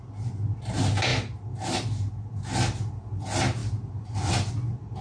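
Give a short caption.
Knife chopping on a green plastic cutting board.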